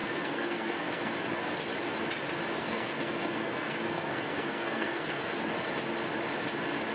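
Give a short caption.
Corrugated-box flexo folder gluer running in production: a loud, steady mechanical din, with a few sharp clacks scattered through it.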